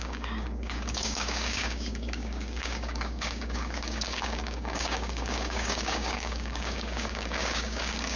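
Baking paper crinkling and crackling in irregular bursts as gloved hands peel it away from the sides of a green tea sponge cake.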